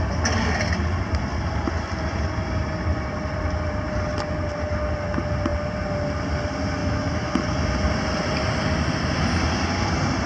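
Freight train rolling away past a grade crossing, a steady rumble. Near the end, road cars start across the tracks.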